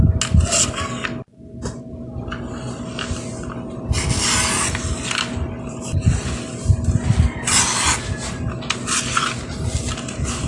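Sliding paper trimmer at work: the cutter slid along its rail through printed card, and the paper slid and shifted across the trimmer's plastic base. The noise comes in several short strokes of a second or less, with a brief gap about a second in.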